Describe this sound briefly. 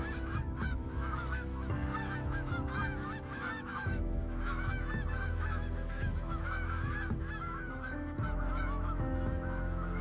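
A flock of white domestic geese honking and cackling continuously, many rapid overlapping calls.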